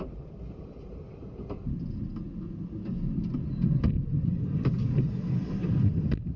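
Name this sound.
train carriages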